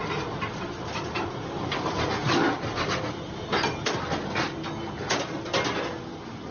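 Scattered metallic clanks and knocks as rolled steel tank shells and a steel bar are handled, over a steady noisy workshop background.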